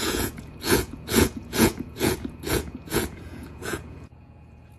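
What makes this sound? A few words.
noodle slurping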